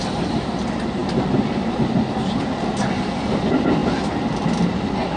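313 series electric train running along the track, heard from inside the passenger car behind the cab: a steady rumble of wheels on rail, with occasional clicks as the wheels pass over rail joints and points.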